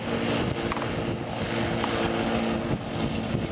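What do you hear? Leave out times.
Ride-on lawn mower engines running steadily while mowing dry grass.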